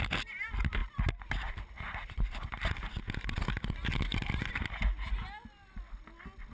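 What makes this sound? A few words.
camera handling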